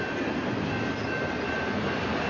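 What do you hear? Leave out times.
Cars of a long intermodal freight train rolling past: a steady rumble and clatter of steel wheels on the rails, with a steady high-pitched ringing over it.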